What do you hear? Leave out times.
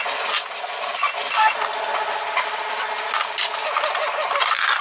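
Small M3 machine screws and washers clinking on a workbench as they are picked out of a loose pile and handled, a few sharp metallic clicks with short rattles.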